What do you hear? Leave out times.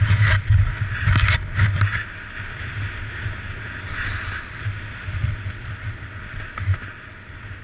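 Downhill skis scraping and hissing over packed and chopped snow on a continuous run, with a low rumble underneath.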